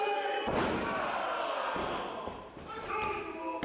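A wrestler's body lands on the wrestling ring's canvas after a dive from the top rope: a loud thud about half a second in that rings on in the hall. A smaller thud follows about two seconds in, and near the end comes a sharp slap on the mat as the referee starts the pin count.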